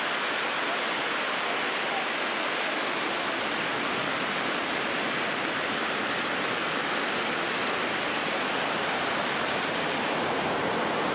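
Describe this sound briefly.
Steady rush of water pouring through a small dam spillway.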